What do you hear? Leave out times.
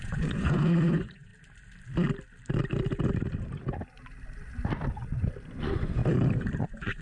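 Bubbling, gurgling underwater rumble picked up by a diver's camera in its housing, most likely scuba regulator exhaust bubbles and water moving over the housing, with small crackles throughout.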